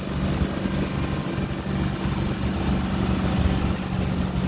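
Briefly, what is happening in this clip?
Diesel bus engine running under way.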